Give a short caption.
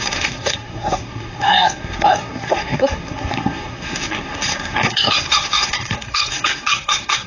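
Beagle puppy giving two short, wavering whimpers.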